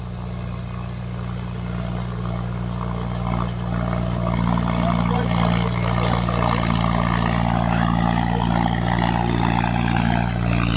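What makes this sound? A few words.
diesel engine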